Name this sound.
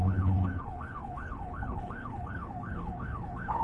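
police siren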